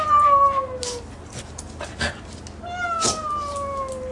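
Two long cat meows, each slowly falling in pitch and lasting over a second, about three seconds apart. The meows come from the owner, not a real cat: they are a decoy to set the dog searching.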